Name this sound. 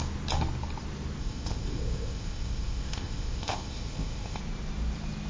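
computer mouse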